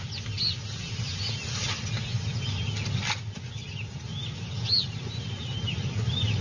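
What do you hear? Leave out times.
Many small birds chirping and calling over a low steady rumble.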